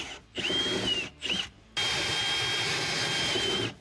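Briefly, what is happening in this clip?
Milwaukee cordless drill with a long bit boring through the car's steel floor pan, here two layers of panel with seam sealer between them.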